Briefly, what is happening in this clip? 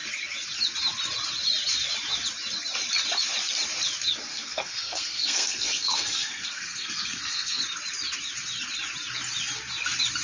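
Poultry yard chorus: many short, high chirps and clucks from guineafowl and caged fowl, running continuously, with scattered sharp clicks.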